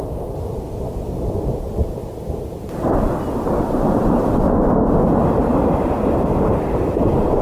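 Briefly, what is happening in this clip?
Thunder rumbling low.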